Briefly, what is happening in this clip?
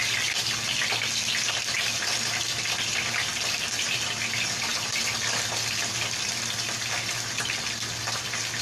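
Whole capelin frying in hot oil in a pan: a steady sizzle full of fine crackles and pops, slowly easing off, over a steady low hum.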